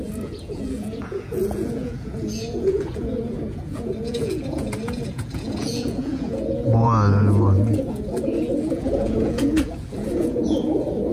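Domestic pigeons cooing continuously, several birds overlapping, with one louder, lower call a little past the middle.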